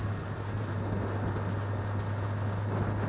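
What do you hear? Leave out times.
Motorcycle engine running at road speed with wind and road noise, its note dropping and rising a few times with the throttle.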